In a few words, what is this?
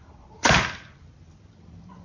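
compound bow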